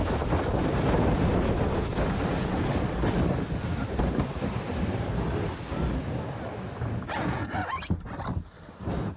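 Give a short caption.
Plastic whitewater kayak (LiquidLogic Remix XP9) sliding down a slope of packed snow: a continuous rough scraping hiss from the hull, broken by many small bumps and knocks.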